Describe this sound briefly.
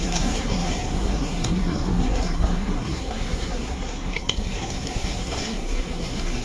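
A small knife whittling a wooden carving by hand: faint scraping cuts with scattered small clicks as shavings come off the wood.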